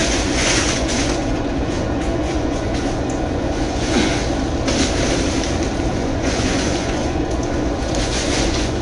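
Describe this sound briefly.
Tissue-paper stuffing rustling in bursts as it is handled and pulled out of a tote bag, over a steady low hum.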